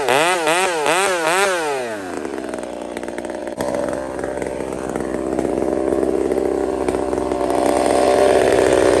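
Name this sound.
chainsaw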